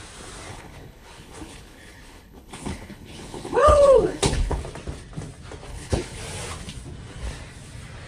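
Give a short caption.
A boxed Lull mattress being pushed up carpeted stairs: scattered dull thumps and knocks as the box bumps over the steps.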